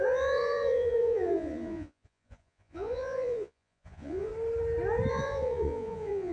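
Two domestic cats caterwauling at each other in a face-off: long, drawn-out threat yowls, one voice held level while the other rises and falls across it. Three spells of yowling with short breaks between them.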